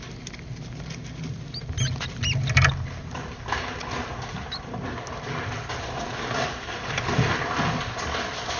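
African soft-furred rats and their young stirring in a nest of shredded paper: light rustling and pattering of the paper bedding, with a few short high squeaks one and a half to two and a half seconds in.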